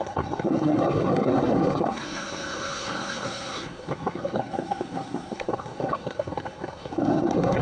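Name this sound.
scuba regulator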